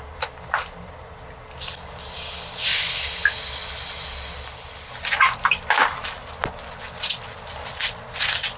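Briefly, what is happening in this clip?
Home kitchen sounds: light clicks and taps of a wooden spoon against a ceramic pot.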